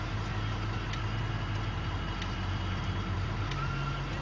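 Steady low engine rumble under a noisy hiss, with faint ticks about once a second.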